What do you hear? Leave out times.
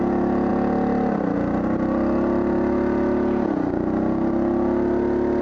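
Pressure washer engine running under load while the wand sprays.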